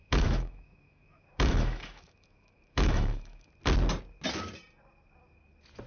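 Heavy blows against a wooden door: four loud thuds about a second apart, each ringing briefly, as the door is forced open. Lighter steps follow near the end.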